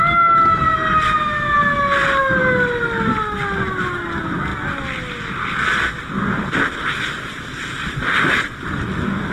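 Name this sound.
siren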